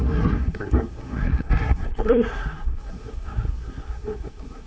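Dirt bike engine running at low revs over rough ground, with frequent knocks and clatter from the wheels and suspension hitting rocks and roots.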